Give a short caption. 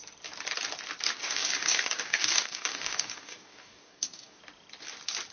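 Loose plastic LEGO bricks clattering and clicking against each other as they are handled in a heap, in uneven bursts with a few sharper single clicks.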